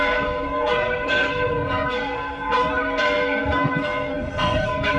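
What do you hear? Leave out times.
The church tower's bells ringing together in a full peal (plenum), their strokes overlapping without pause over a steady bed of ringing tones, rung before morning mass.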